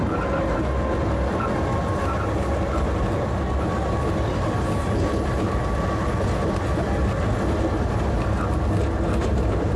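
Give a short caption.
Postojna Cave tourist train running steadily on its rails, heard from on board. It makes a constant low rumble with scattered clicks from the wheels and track.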